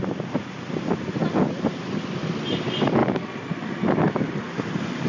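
Wind buffeting the microphone in uneven gusts while riding through city traffic, with vehicle engine and road noise underneath.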